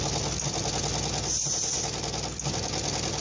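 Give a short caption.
High-speed connector pin stitcher machine running, with a fast, even mechanical clatter as it inserts and bends pins.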